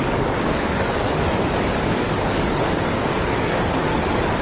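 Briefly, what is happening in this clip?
Fast mountain river rushing over rocks: a loud, steady white-water roar.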